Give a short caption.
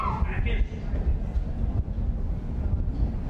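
Polo ponies galloping on turf: a dense low rumble of hoofbeats.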